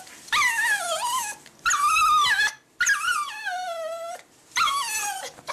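Toy poodle whining in a run of about five long, high-pitched cries, each up to about a second and a half long and mostly sliding down in pitch, with short gaps between them.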